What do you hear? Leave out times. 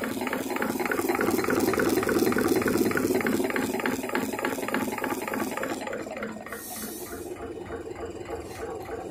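Homemade pulse motor and its driver circuit running: a fast, even pulsing as the drive coil is fired to keep the heavy magnet flywheel turning, while the circuit's timing knob is tuned.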